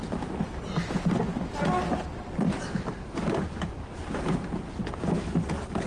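Footsteps going down a stairwell while a large suitcase is carried, with an uneven run of knocks and rustles; the loudest knock comes a little under two and a half seconds in.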